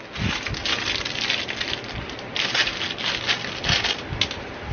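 Small clear plastic bag crinkling as hands handle and open it, in irregular crackles.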